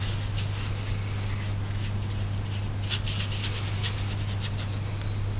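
Watercolour brush stroking and dabbing on paper: short, irregular scratchy strokes, a cluster of them about two and a half seconds in. A steady low hum runs underneath.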